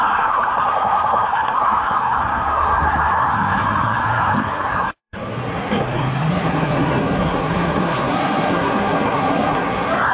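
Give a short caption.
Police car sirens. First a wail rising and falling slowly.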